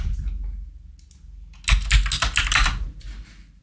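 Computer keyboard keystrokes: a couple of clicks right at the start, then a quick run of typing about two seconds in, entering a scale value.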